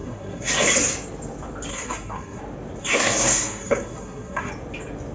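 Water poured into the inner pot of an electric pressure cooker, measure by measure: two short splashing pours about two seconds apart, with small faint knocks between.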